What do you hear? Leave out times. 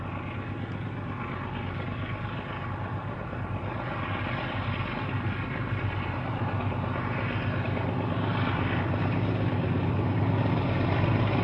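Twin Alco diesel locomotives of the NSW 44 class, each with a V12 engine, hauling a passenger train under load with heavy exhaust smoke.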